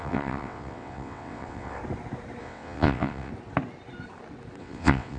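Aerial fireworks going off in separate sharp bangs, a few small pops near the start and the two loudest reports about two and a half seconds in and about four and a half seconds in, over a steady low rumble.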